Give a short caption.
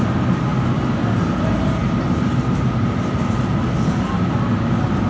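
Model train running on an overhead ceiling track: a steady rumble with a faint steady whine above it, and a few sharp clicks and clinks.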